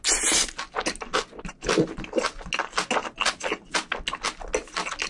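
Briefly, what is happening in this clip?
A person chewing a mouthful of spicy braised seafood with bean sprouts and rice, picked up by close microphones: wet smacking and crunching with many quick clicks.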